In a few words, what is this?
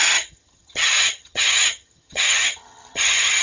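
steam iron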